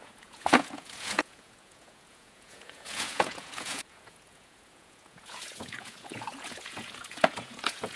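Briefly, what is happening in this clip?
Water sloshing and trickling, broken by irregular sharp clicks and knocks.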